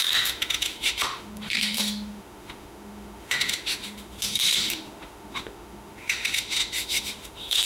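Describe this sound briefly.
A small kitchen knife slicing through crisp, firm peach flesh, about six separate crunchy cuts with short pauses between, as wedges are cut from a peeled peach.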